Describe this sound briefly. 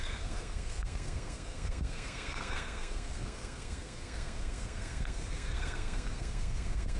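Soft lapping of shallow water at the shoreline under a steady low rumble of wind on the microphone.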